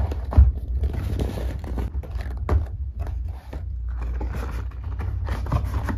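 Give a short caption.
Cardboard and paper packaging being handled and opened.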